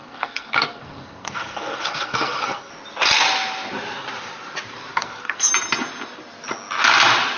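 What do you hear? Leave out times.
Cordless impact wrench on a car's subframe bolts.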